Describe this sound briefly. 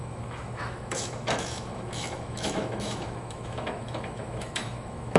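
Irregular metal clicks and clinks of a combination wrench on the nut of a strut tower bar mount as the nut is loosened.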